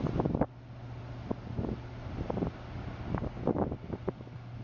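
Steady low hum of the Freedom-class littoral combat ship USS Billings' machinery as the ship passes close by, with irregular gusts of wind buffeting the microphone. The hum is a bit louder for the first half second.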